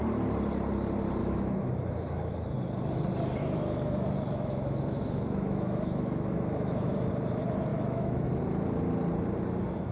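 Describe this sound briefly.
Go-kart engine running hard, close up, its pitch rising and falling as the kart speeds up and slows through the corners.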